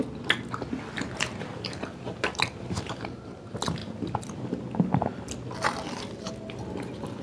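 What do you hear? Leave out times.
Crunching and chewing of fried samosas: their crisp pastry crackles as it is bitten and torn apart, in irregular crunches throughout.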